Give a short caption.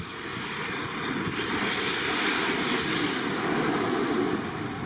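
Twin-engine jet airliners at close range.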